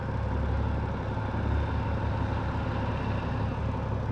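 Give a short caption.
Kenworth W900 semi truck's diesel engine running with a steady low drone.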